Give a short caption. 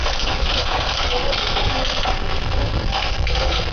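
Hand ratchet wrench clicking in quick runs with short pauses, as the muffler mounting bolts are turned.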